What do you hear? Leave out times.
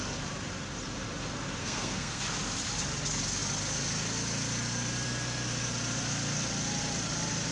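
Open off-road vehicle's engine running steadily as it drives along a dirt track, a continuous low drone with road noise.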